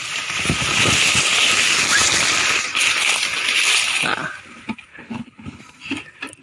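Rustling and crackling handling noise with many sharp clicks, lasting about four and a half seconds, followed by a few faint clicks and knocks.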